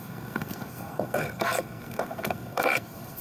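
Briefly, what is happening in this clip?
A screwdriver working door-panel screws: a scattering of small, sharp metallic clicks and taps.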